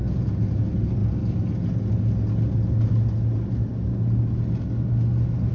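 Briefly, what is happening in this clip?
Jet airliner heard from inside the cabin on its takeoff roll: a steady, loud rumble of engines at high thrust and wheels on the runway, with a few faint clicks and rattles.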